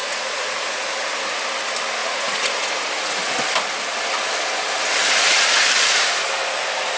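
Jeep Wrangler off-roader crawling slowly through a deep rut, its engine running low and steady. A sharp knock comes about four seconds in, and a swell of hiss rises and fades a second or two later.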